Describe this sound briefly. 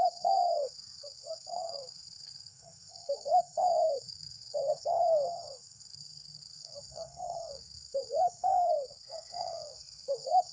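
Spotted doves cooing: short coos in irregular groups.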